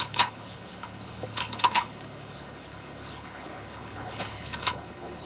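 Blue bottle hydraulic jack being pumped by its handle to press a mold, a short cluster of sharp metallic clicks with each stroke, three times, over a low steady hum.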